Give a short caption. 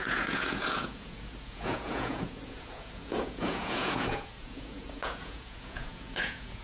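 Close-up handling of a metal tin of shaving soap.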